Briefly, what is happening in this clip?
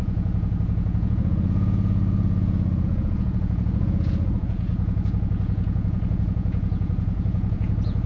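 Motorcycle engine running steadily under way.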